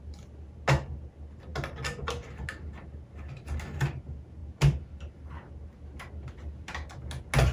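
Irregular clicks and light knocks of hands handling the parts of a Lenovo System x3550 M5 rack server, with louder knocks about a second in, near five seconds and near the end, over a faint steady low hum.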